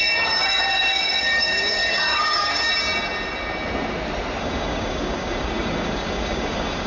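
Velodrome lap bell ringing steadily for about three and a half seconds, the bell that marks a points sprint in a points race. Over it and after it, the bunch of track bikes whirring along the wooden boards.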